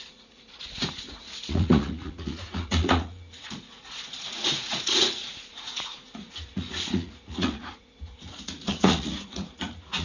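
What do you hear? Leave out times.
Crinkling plastic bag and scraping moulded pulp packing pieces as a water purifier is unpacked: irregular rustles and crackles.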